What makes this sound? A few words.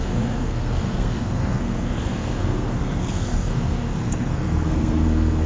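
ambient noise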